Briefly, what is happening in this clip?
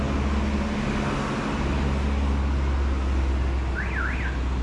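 Street traffic rumbling steadily.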